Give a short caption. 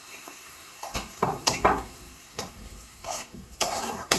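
Steel spoon scraping and knocking against a metal kadai as sliced onions and spice powders are stirred in hot oil, over a light sizzle.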